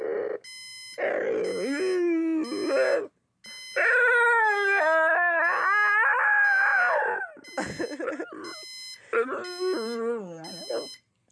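Pitbull howling and whining in several long, wavering cries, set off by an alarm clock that beeps in a steady on-off pattern behind him.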